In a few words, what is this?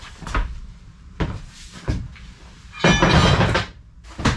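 footsteps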